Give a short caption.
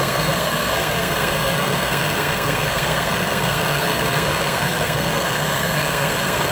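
Handheld butane cartridge torch burning with a steady hissing roar while it heats a copper refrigerant pipe joint on an air-conditioner compressor for brazing.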